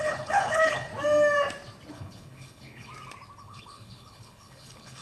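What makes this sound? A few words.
rooster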